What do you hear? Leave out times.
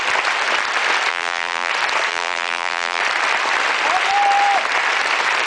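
Theatre audience applauding steadily.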